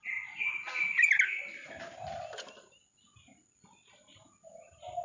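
Female yellow-vented bulbul (trucukan) calling, as a lure call for males: a buzzy, chattering phrase about half a second in with a few loud, sharp notes, then a pause, and the call starting again near the end.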